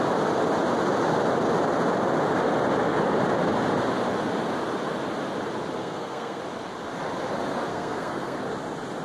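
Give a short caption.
Ocean surf breaking and washing up the beach.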